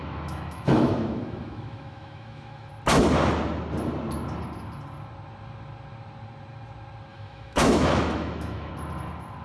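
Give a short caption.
Pistol shots echoing in an indoor shooting range: six shots at uneven intervals.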